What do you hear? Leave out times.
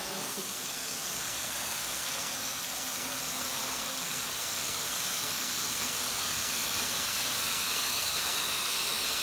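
Carpet-cleaning extraction wand hissing steadily as it sprays and vacuums water from the carpet through its hose.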